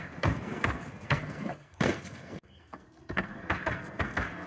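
Skateboard on backyard ramps: a run of sharp clacks and knocks as the board and trucks hit the ramp and coping, with wheels rolling between them. The strongest hits come in the first two seconds; after a brief lull there is a quicker series of lighter clicks.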